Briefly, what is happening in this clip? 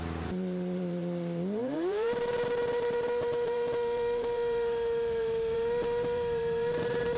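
Kawasaki ZX-6R 636 sport bike's inline-four engine revving through a burnout.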